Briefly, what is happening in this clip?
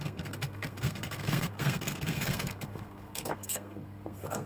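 Industrial Seiko sewing machine stitching vinyl upholstery in short runs, its motor humming steadily between them.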